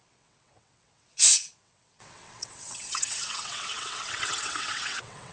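A bottle of strongly carbonated sparkling water is unscrewed with one short, sharp hiss of escaping gas. The water is then poured into a glass, splashing and fizzing. The pouring stops a little after four and a half seconds in, and the bubbles keep crackling.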